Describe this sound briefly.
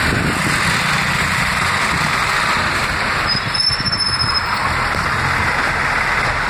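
Steady road and traffic noise from a moving vehicle in heavy traffic: engine and tyre rumble with a rushing hiss.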